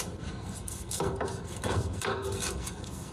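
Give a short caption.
A knife sawing crosswise through a king mackerel's flesh and backbone to cut steaks, heard as rasping strokes.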